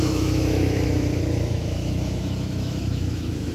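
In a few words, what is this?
ATV engine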